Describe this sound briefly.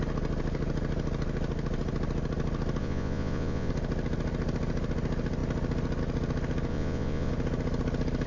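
Motorcycle engine running steadily.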